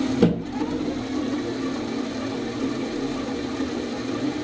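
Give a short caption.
Two small electric toy motors, an original LEGO Power Functions motor and a red fake copy, running steadily and turning plastic gears, making an even whirring hum.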